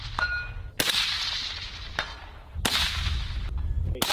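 Three rifle shots from a cheap Walmart-bought hunting rifle, about a second and a half apart, each a sharp crack trailing off in an echo. Less than half a second in, a short metallic ring sounds, as of a bullet striking a steel target.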